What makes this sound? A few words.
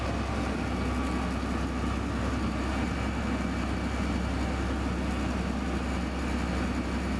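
boat motor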